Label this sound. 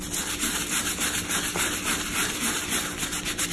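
shoe brush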